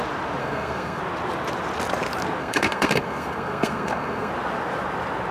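Steady outdoor background noise, with a quick cluster of sharp clacks about two and a half seconds in and a single clack about a second later.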